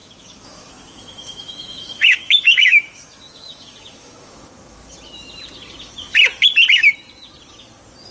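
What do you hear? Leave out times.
Red-whiskered bulbul singing.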